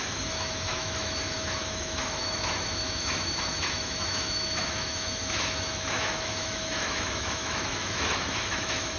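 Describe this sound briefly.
Vacuum cleaner running steadily with a thin whine, its hose drawing the air out of an aluminium-foil barrier bag wrapped around a machine for vacuum packing, with scattered crackles.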